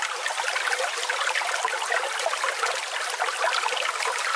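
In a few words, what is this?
water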